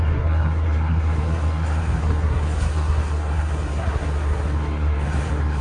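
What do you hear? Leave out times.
Aerial cable car (ropeway) cabin running: a steady low hum and rumble.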